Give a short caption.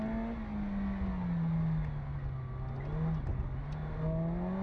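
Off-road 4x4's engine running under load as it drives over rough grass, with a steady rumble of wind and chassis noise.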